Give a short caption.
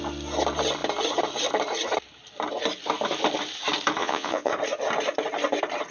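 A metal spoon stirs and scrapes sliced onions frying in oil in a metal pot, with the oil sizzling.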